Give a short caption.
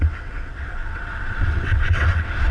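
Skis hissing through deep powder snow in repeated turns, with wind rumbling and buffeting against a body-worn camera's microphone, giving irregular low thumps.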